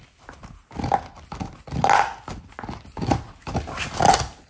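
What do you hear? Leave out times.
A dog gnawing and crunching on a lamb bone: groups of sharp cracks and clicks with quieter pauses between.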